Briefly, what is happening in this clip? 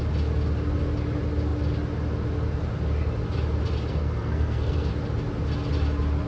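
Inside the cabin of a 2005 New Flyer C40LF transit bus under way: its Cummins Westport C Gas Plus natural-gas engine and Allison B400R automatic transmission run with a steady low rumble and a held whine.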